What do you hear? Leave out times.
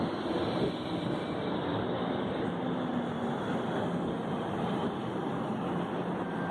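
São Paulo Metro K-series train pulling into the station, with wheels running on the rails and the rumble of the cars passing close by the platform. A faint whine falls in pitch as the train slows.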